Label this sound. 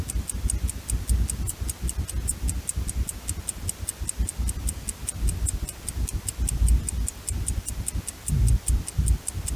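watch movement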